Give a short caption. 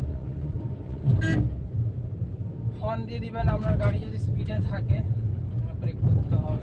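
Steady engine and road rumble inside a moving Suzuki car's cabin.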